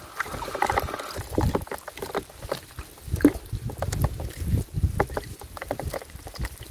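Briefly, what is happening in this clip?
Welsh Harlequin ducklings pecking at a dandelion leaf and dabbling in a water tub: a busy patter of small bill clicks and splashes.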